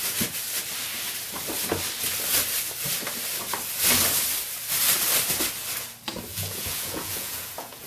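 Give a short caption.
Bubble wrap rustling and crinkling as it is pulled off and away from a cardboard box, in many quick irregular crackles.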